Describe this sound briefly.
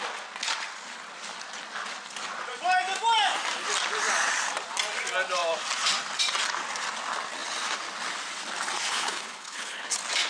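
Ice skate blades scraping and carving on the ice throughout, with sharp clicks and knocks of hockey sticks on the puck and ice.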